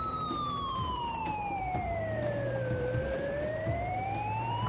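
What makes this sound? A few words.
siren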